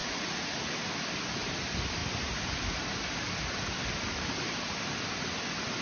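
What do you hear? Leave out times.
Rushing water of a river at a waterfall: a steady, even rush with no breaks.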